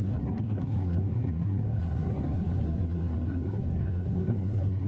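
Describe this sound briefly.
Harley-Davidson Heritage Classic (FLHC) V-twin with Vance & Hines Eliminator 300 slip-on mufflers, running steadily under way with a deep, even exhaust note.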